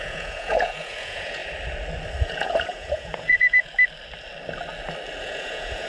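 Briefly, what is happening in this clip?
Nokta Makro Pulse Dive underwater metal detector beeping in short, steady tones several times, signalling a metal target in the sand. Under it come the muffled wash of water and knocks and scrapes of hands digging in the seabed.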